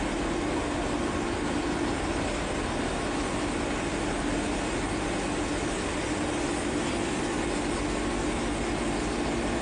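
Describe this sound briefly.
Optical fibre cable production line machinery running.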